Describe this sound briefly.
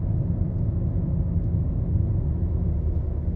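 Road and engine noise inside a moving Maruti Suzuki Baleno's cabin: a steady low rumble that swells briefly a couple of times.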